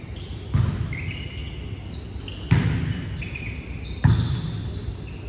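Volleyball struck three times, about a second and a half to two seconds apart, each hit echoing in the indoor hall. Short high squeaks of sneakers on the court sound between the hits.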